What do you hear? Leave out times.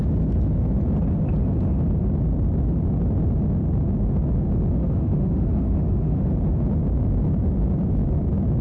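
Steady, loud jet-engine noise and rumble of an Airbus A320 airliner moving along the runway, heard from inside the passenger cabin, deepest in the low range.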